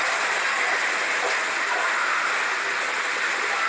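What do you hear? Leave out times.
Water rushing through an enclosed waterslide tube as a rider slides down it, a steady, even rush.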